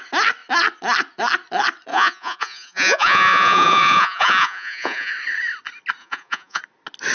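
Hysterical laughter: a rapid run of short laughs, about four a second, breaking into one loud, long, high-pitched shriek of laughter about three seconds in, then trailing off into quieter short laughs.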